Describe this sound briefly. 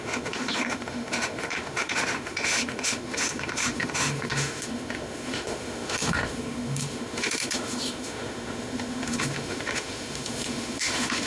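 Ratchet wrench clicking in quick runs as a socket turns a cap in a motorcycle engine's side cover, with a couple of louder metallic knocks.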